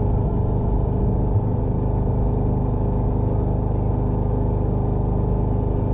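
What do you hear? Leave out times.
A small engine running steadily at a constant speed on the fishing boat, its pitch and loudness unchanging.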